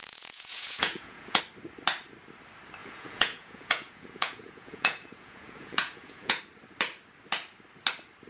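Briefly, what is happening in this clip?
Hand hammer striking a steel cold chisel into a concrete floor, chipping out concrete.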